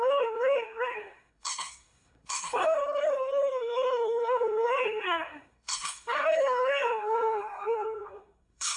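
Siberian husky howling and 'talking': long drawn-out calls whose pitch wobbles up and down, three long ones in a row, then two short yelps near the end.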